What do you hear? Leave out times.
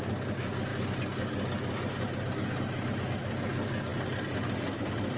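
Engine-driven corn husk chopper running steadily at speed, shredding dry corn husks as they are fed into the hopper: a constant low engine hum under a dense rushing chopping noise.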